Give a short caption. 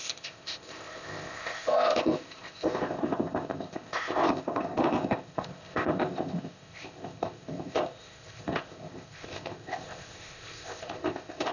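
Irregular metal clicks, taps and light scrapes from a hand nut driver and small bolt hardware as a cable bracket is fastened by hand.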